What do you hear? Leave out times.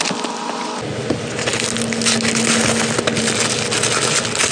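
A taped cardboard package being torn open by hand.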